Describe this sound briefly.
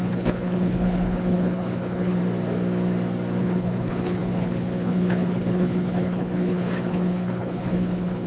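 A steady low hum that holds one pitch throughout, with a few faint clicks.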